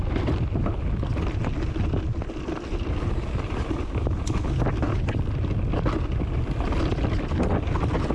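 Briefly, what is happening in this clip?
Steady rumbling noise of a moving vehicle with wind buffeting the microphone, scattered with small clicks and knocks.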